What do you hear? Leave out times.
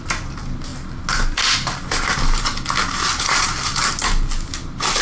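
A sealed box of hockey trading cards being opened by hand: irregular crinkling and tearing of its wrapping and cardboard, with short clicks and scrapes.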